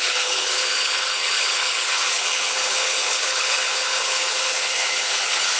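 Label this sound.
cutter motor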